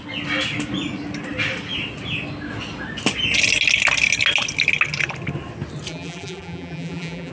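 Water being poured off soaked black mustard seeds from a small clay bowl. About three seconds in there is a splashing pour with sharp drips that lasts under two seconds. Before it come soft, wet swishing sounds of hands working the seeds in the water.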